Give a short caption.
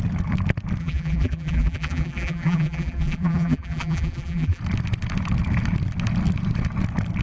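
Mountain bike running fast down a rocky forest trail: wind rumbles steadily on the GoPro microphone while tyres and frame rattle and clatter over stones, with frequent short knocks throughout.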